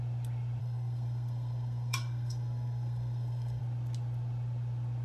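A steady low hum, with a metal ladle clinking sharply once about two seconds in and a lighter tick just after, as syrup is ladled over baked filo pastries.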